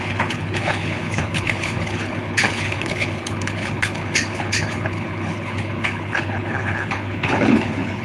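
Hand working washed raw rice into a chopped-greens and tomato stuffing mix in a bowl: irregular soft crackling and clicking of the grains over a steady low hum, with a louder thump near the end.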